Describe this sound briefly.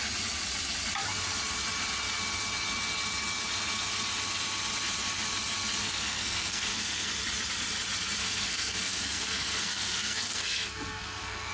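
Mitsubishi WP-105QS water pump running, with water spraying from its outlet in a steady hiss.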